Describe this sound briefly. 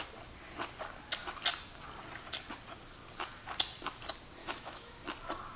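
Close-up chewing of a collard green leaf wrapped around rice and gochujang, with irregular short clicks throughout.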